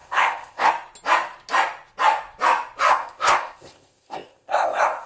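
Dog barking over and over, about two barks a second, with a short break near the middle before it starts again.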